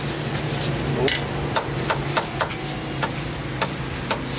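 Sharp knocks repeating unevenly, about two a second, over a steady low hum.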